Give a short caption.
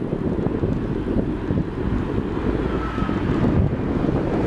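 Wind buffeting a bicycle-mounted GoPro Hero3's microphone as a steady loud rumble while riding, with city road traffic underneath.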